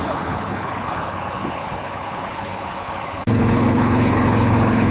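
Fire engine running steadily at the scene of a car fire, its pump feeding the hose lines. It starts as a steady rushing noise, and about three and a half seconds in the sound jumps suddenly to a louder, closer, even engine hum.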